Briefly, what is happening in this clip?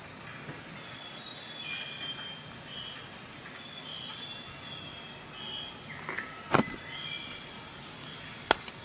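Scattered sharp clicks of small steel tool bits and parts being handled in a plastic bit holder, a few of them louder, over a steady high whine and faint chirping sounds.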